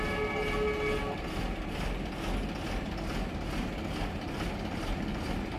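Engine of a truck-mounted crane running steadily under load as it lifts. A steady high tone sounds over it for about the first second and a half.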